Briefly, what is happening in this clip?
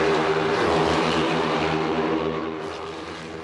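A pack of racing motorcycles passing at speed, many engines running at high revs together.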